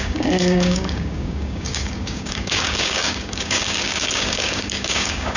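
Thin clear plastic bag crinkling and rustling in irregular crackles as a small crystal pendant is unwrapped by hand.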